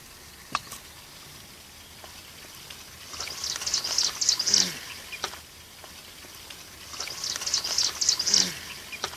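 An animal calling twice, each call about two seconds long, with a rapid high trill that ends in a short falling note; a single click about half a second in.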